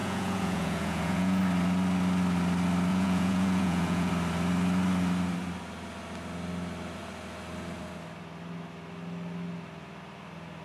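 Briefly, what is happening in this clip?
Lamborghini Aventador's V12 engine running at a steady idle, with no revving.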